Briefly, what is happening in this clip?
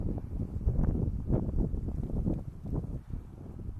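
Wind buffeting the microphone, loud and low, with rustling and crunching of dry cereal stubble underfoot as the person filming walks through the field.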